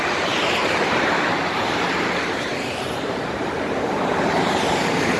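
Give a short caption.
Steady street traffic noise, with cars passing now and then and the sound swelling and fading as they go by.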